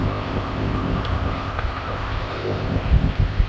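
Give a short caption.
Road traffic on a city street.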